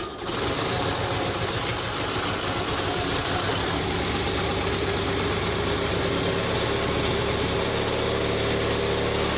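Gravely garden tractor engine cranked briefly by its starter on choke, catching about half a second in and then running steadily.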